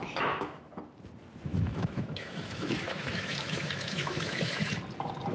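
A kitchen tap runs into a stainless steel sink while a glass is rinsed under it. The water starts about two seconds in and shuts off about five seconds in, after a couple of knocks at the start.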